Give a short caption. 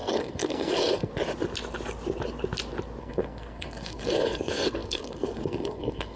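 Close-miked eating of braised monkfish by hand: chewing and biting with many small wet mouth clicks, and a few louder bursts of noise at the mouth.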